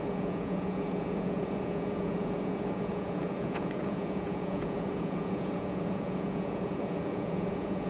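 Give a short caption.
Steady cabin noise inside an Airbus A319 taxiing with its engines at idle: an even hum of engine and air-conditioning noise with several steady tones.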